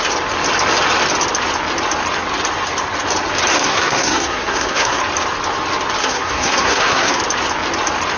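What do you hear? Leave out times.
Small electric motor and gears turning a miniature concrete-mixer drum.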